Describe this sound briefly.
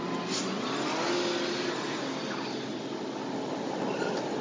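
Engines running steadily.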